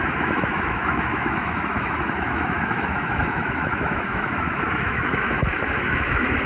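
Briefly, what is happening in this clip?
Steady splashing rush of a backyard pool waterfall.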